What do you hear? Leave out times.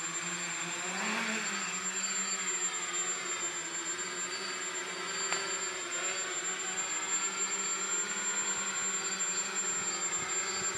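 Electric motors and propellers of a small multicopter whirring in flight, the pitch rising and falling as the throttle changes. A steady thin high whine runs underneath.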